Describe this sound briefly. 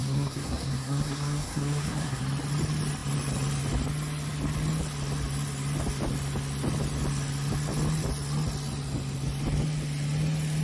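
Longtail boat's stern-mounted inboard engine running steadily at cruising speed, a constant low drone, with water rushing and splashing along the hull.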